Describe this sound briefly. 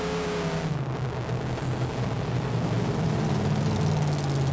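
Off-road race car engine running hard at high revs, its pitch rising and falling again and again as the throttle comes on and off.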